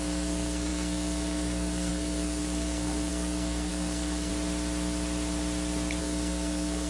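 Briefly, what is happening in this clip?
Steady electrical hum with several fixed tones over an even hiss, the noise floor of the recording equipment, with a few faint clicks.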